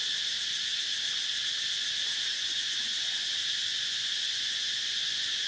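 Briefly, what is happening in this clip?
A steady, high-pitched chorus of insects that holds at an even level throughout.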